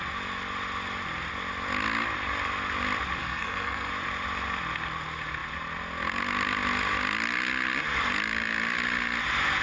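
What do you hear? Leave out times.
Honda dirt bike engine revving up and down through the gears, with heavy wind rush on a helmet-mounted microphone.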